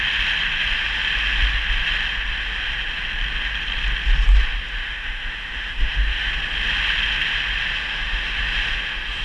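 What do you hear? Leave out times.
Wind buffeting the microphone and the hiss of skis running through snow, both building as the skier picks up speed on a downhill run.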